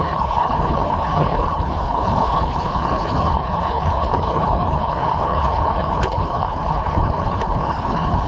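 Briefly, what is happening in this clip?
Steady wind rush over a bicycle-mounted camera's microphone, mixed with road and tyre noise from a bike ridden at speed on asphalt.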